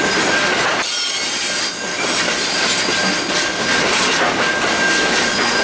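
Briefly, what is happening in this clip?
Container wagons of an intermodal freight train rolling past close by on a curve, the wheels squealing with steady high-pitched tones over the rumble and clatter of wheels on rail.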